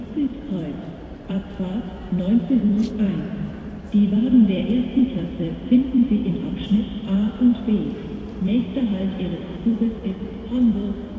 hamburg dammtor, track - ICE train arriving, station ambiance
hamburg dammtor station, train to berlin arriving at track 4
Hamburg, Germany, 21 August, 19:00